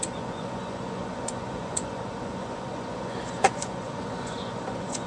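A few scattered light clicks from working at a computer's mouse and keyboard, one sharper click about three and a half seconds in, over a steady faint room hiss.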